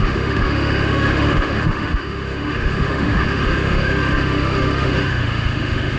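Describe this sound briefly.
Suzuki King Quad 750 ATV's single-cylinder engine running under way, its pitch shifting up and down as the speed changes.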